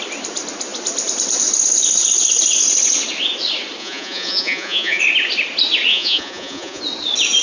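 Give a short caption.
Small birds chirping and twittering.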